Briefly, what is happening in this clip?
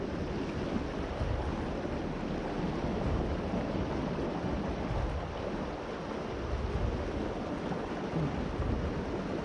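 Steady rush of a fast creek running over shallow rapids and riffles.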